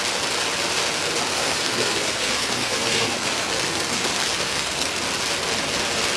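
Smokeless stage waterfall firework (35-second, 6-metre) burning: a steady hiss of falling sparks, dropping a little near the end as it burns out.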